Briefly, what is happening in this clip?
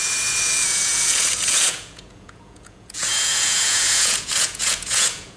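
Cordless drill-driver turning screws in the speaker's plastic back housing.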